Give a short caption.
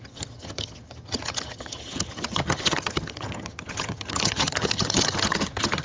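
Cardboard box being opened by hand: flaps torn and pried, with a few sharp clicks and scrapes.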